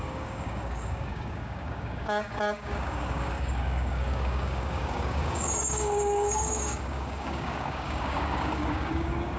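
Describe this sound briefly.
Heavy truck air horns blasting short toots over the steady low rumble of diesel trucks driving past.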